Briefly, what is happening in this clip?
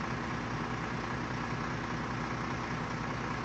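Renault Magnum truck's diesel engine idling steadily.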